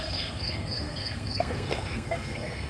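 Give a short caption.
Outdoor wildlife calls.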